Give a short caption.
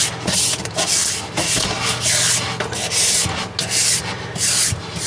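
Stiff paintbrush spreading matte varnish over a vivarium's painted back wall.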